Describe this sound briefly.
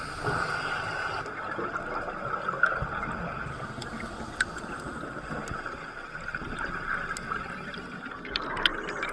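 Scuba diver breathing through a regulator, heard underwater through a GoPro's housing: several bursts of exhaled bubbles gurgling past at irregular intervals over a steady muffled hiss.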